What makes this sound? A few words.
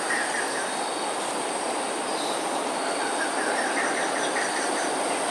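ambient noise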